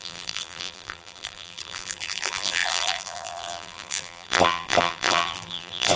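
Four hard knocks of a blade on a thick wooden chopping block, smashing garlic cloves, in the last two seconds. Before them come soft clinks and handling sounds.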